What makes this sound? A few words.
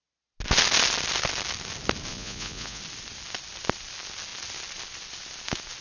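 vinyl record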